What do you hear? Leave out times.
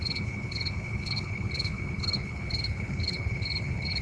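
Crickets chirping.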